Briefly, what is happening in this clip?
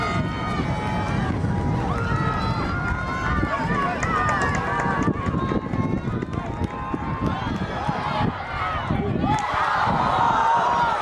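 Spectators in the stands talking and calling out at once, several overlapping voices close by.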